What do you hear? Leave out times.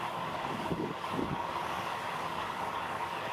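Maxxi Bimo Xtreme 2.0 rice combine harvester running steadily while harvesting, its engine and threshing machinery together.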